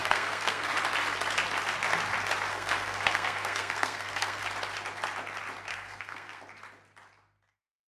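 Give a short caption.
Audience applauding, with a steady low hum underneath.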